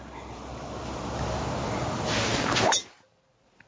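Wind rushing on the microphone, growing louder, then a single sharp metallic crack of a driver striking a teed golf ball about three seconds in. The sound cuts off abruptly just after the strike.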